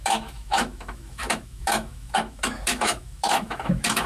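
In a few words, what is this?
clicks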